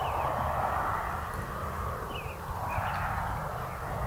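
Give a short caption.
Small meltwater stream running steadily, with short bird chirps several times over it.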